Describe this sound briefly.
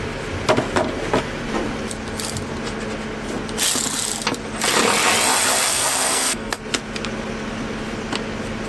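Plastic clicks and knocks as the air intake is handled.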